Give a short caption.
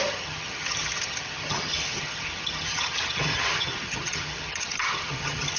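A dachshund tearing and chewing at a coconut's fibrous husk with its teeth: irregular crackling and scratchy clicks, often in quick clusters.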